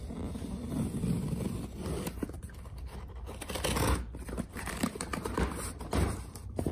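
A box cutter slicing and scraping through the tape and cardboard of a shipping box, with tearing cardboard. A longer tearing stretch comes about three and a half seconds in, and a few sharp knocks follow near the end as the flaps are handled.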